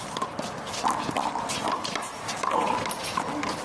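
A handball rally on a concrete court: a rapid, irregular series of sharp smacks as the rubber ball is struck by hand and slaps off the concrete wall and floor, with players' footsteps scuffing between hits.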